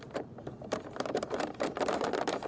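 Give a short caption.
Clear plastic blister packaging crackling and clicking in quick, irregular bursts as hands work at it, with steel scissors going at a wire twist-tie holding a toy figure in the tray.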